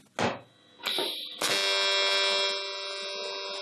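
A click, then about one and a half seconds in an AC TIG arc from an HTP 221 welder strikes and buzzes steadily, dropping a little in level partway through.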